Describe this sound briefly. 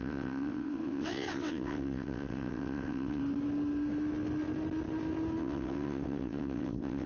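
1986 Kawasaki GTR1000 Concours inline-four engine under hard acceleration through the gears.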